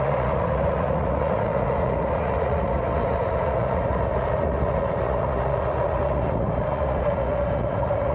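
A 2004 Cummins 5.9-litre inline-six turbo diesel with a 5-inch straight-pipe exhaust, running loud and steady under load on a chassis dyno. Its drone climbs slowly in pitch as the revs build, mixed with the noise of the tyres on the rollers.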